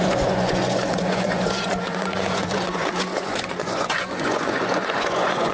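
Skateboard wheels rolling over rough asphalt: a steady grinding rumble with many small clicks and knocks.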